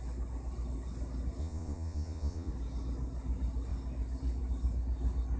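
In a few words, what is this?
train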